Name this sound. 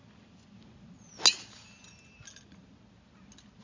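golf club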